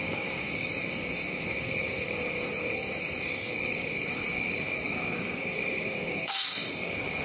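Crickets and other night insects chirping steadily, one of them in an even pulsing trill. Near the end comes a single sharp rifle shot at a spotted dove, with a short tail.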